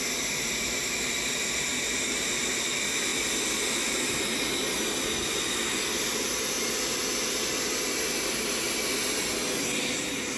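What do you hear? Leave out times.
Hoover Power Scrub XL carpet cleaner's suction motor running steadily while its hand-held upholstery tool is drawn over a wet fabric couch cushion, sucking the water back up.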